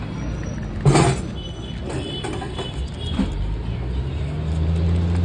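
Road traffic running close by: a steady low engine rumble that swells in the second half, a sharp knock about half a second in, and a faint high horn shortly after it.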